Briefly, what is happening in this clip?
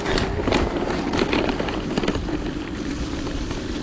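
Electric mountain bike ridden down a muddy trail.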